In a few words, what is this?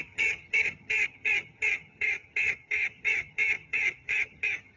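duck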